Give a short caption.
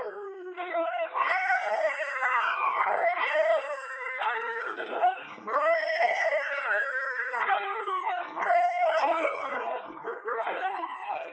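A man and a curly-coated brown dog howling together.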